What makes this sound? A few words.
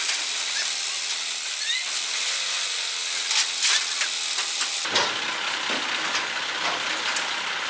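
truck engine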